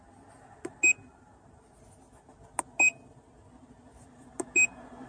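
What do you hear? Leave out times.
Handheld MaxiDiag Elite diagnostic scan tool beeping as its keys are pressed.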